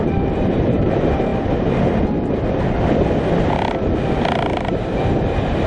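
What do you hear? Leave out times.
Mountain bike riding fast down a dry dirt and gravel track: a steady rush of wind on the action camera's microphone, with tyre noise and the bike rattling over the bumps.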